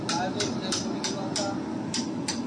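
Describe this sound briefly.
Boondi being made.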